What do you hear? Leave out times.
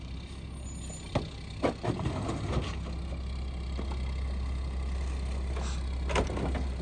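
Mack MR garbage truck's diesel engine pulling away.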